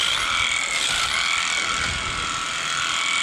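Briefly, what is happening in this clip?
Electric clippers running while trimming the hair of a cow's tail switch.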